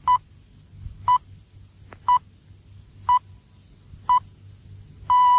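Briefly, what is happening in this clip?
BBC Greenwich Time Signal, 'the pips'.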